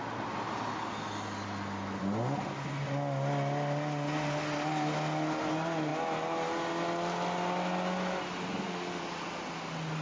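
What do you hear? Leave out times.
A 2015 Honda City's 1.5-litre i-VTEC four-cylinder engine, converted from CVT to a five-speed manual, heard from inside the cabin working up a mountain road.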